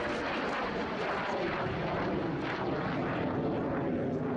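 Alpha Jet trainer's twin turbofan engines running as the jet climbs away overhead: a loud, steady jet rush. A tone inside it slides slowly lower in the second half.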